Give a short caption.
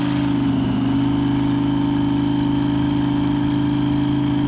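Supercharged small-block V8 of a Chevy S-10 minitruck running on a chassis dyno.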